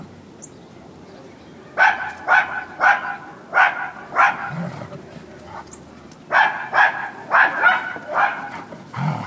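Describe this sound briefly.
Dogs barking during rough play-wrestling.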